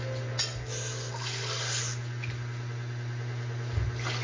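Water heating in a stainless steel pot of pork on the stove, not yet boiling, over a steady low hum. A sharp click comes about half a second in, a short hiss follows around a second in, and a low knock is heard near the end.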